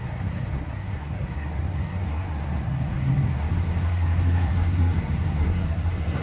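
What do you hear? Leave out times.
Low, steady engine rumble of a motor vehicle running.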